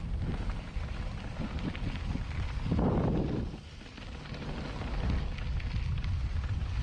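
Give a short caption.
Wind buffeting the microphone of a camera riding on a moving bicycle.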